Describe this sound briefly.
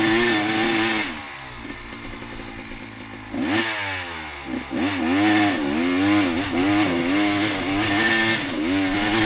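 Dirt bike engine revving up and down over and over as the throttle opens and closes on a rocky trail, with knocks and clatter from the bike over the stones.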